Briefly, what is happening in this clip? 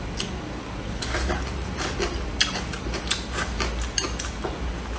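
Chopsticks clicking and scraping against a ceramic bowl of rice and toppings in many short, irregular taps, mixed with close-up chewing and eating sounds.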